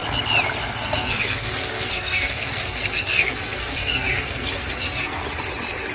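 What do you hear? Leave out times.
Shallow water trickling and splashing over stones in a small stream.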